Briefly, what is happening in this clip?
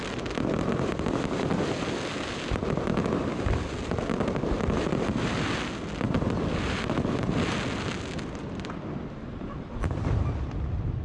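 Fireworks display: aerial shells bursting in repeated sharp booms over dense crackling.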